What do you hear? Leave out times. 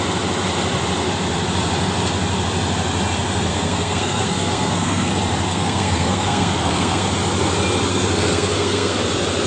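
Ajay tracked rice combine harvester running steadily while cutting and threshing standing rice: an even, unbroken engine and machinery drone.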